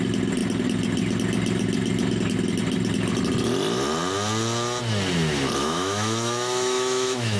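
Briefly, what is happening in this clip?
Homelite 25cc two-stroke trimmer engine, converted to drive a propeller for an RC air boat, running at a low, chunky idle.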